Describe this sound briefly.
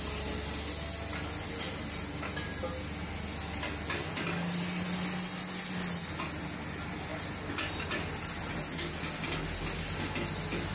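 Heavy scrap-handling machinery running: a steady engine drone with a constant hiss, and a few metal clanks.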